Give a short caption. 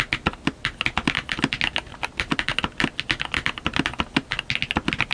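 Steady two-handed typing on a stock NovelKeys NK87 Entry Edition keyboard fitted with well broken-in Kailh Cream linear switches and Cherry-profile dye-sub PBT keycaps.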